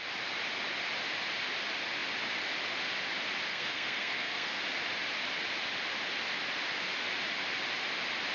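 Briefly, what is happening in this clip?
Waterfall pouring over rocks into river rapids: a steady, even rush of white water.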